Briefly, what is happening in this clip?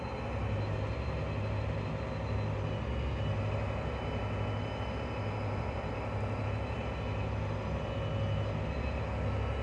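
John Deere 8260R tractor's six-cylinder diesel engine running steadily under heavy load while pulling a 4-metre subsoiler through compacted ground, heard from inside the cab. A faint steady high whine rides over the low engine rumble.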